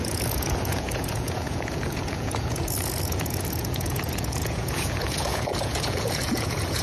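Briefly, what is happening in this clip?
Steady rain pattering on a pond surface.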